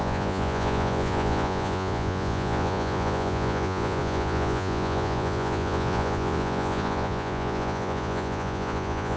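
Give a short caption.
Small electric motor of a homemade toy tractor running steadily, a steady hum under a fast, even rattle, as it drives its trolley load over sand.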